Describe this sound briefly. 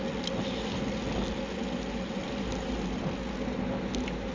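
Wind buffeting the microphone of a handlebar-mounted camera on a road bicycle moving at race speed, a steady low rumble with road noise and a few faint ticks.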